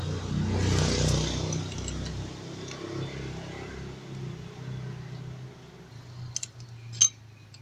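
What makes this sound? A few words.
brake master cylinder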